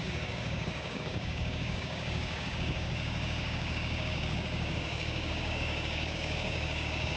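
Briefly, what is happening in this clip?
John Deere 5050D tractor's three-cylinder diesel engine running steadily under load while pulling a rotavator through flooded paddy mud.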